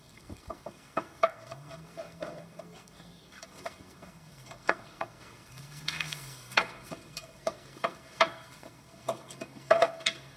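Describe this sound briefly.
Metal hand tools clinking and clicking: a ratchet with a hex bit and socket extension being handled and fitted, in many sharp, irregular knocks. A faint low hum rises and falls now and then.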